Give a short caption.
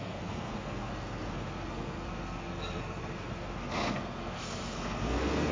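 Diesel engine of a wheel loader running as the machine drives along.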